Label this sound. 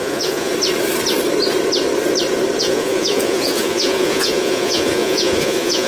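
tin snips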